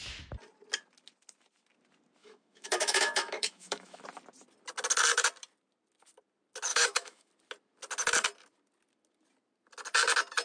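Five short bursts of metal clinking and rattling: metal electrical boxes, cable connectors and lock nuts being handled and tapped together.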